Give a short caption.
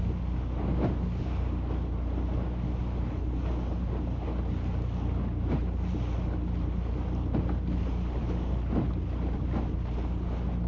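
Boat engine running at a steady speed with a constant low hum, under water splashing and rushing past the hull and wind buffeting the microphone.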